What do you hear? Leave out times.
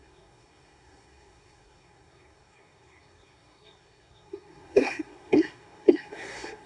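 A woman's coughing fit into a handkerchief.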